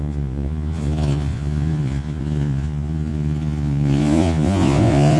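Trials motorbike engine running unevenly at low revs, then revved up hard about four seconds in, its pitch rising and holding high near the end.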